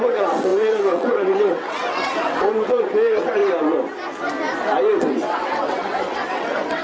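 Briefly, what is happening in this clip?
Speech: a man speaking without pause into a corded handheld microphone.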